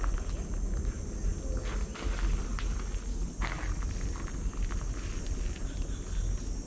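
Steady high-pitched drone of rainforest insects, with scattered soft footsteps on a leaf-strewn path.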